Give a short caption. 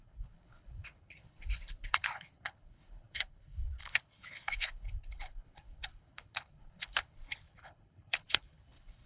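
Sectioned metal poles of a camping cot being unfolded and fitted together: a long run of sharp metallic clicks and clinks as the sections knock and snap into place.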